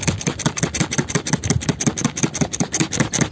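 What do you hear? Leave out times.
A few scattered clicks.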